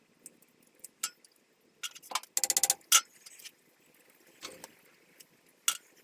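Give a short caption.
Cordless impact driver hammering in short bursts.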